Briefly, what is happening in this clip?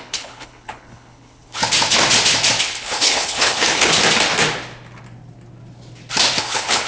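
Airsoft guns firing on full auto.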